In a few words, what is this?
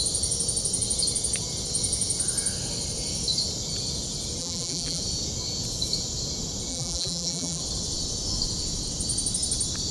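screwdriver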